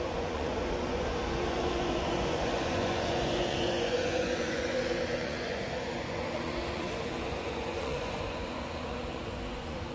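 Class 91 electric locomotive passing close by at the head of its train, with a steady electric hum and a high whine that is loudest about three and a half seconds in, then its coaches rolling past.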